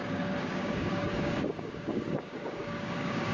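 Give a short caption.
The electric blower of an inflatable bounce house running with a steady hum. Over it come short bursts of laughing and squealing voices, and the hum shifts at several cuts.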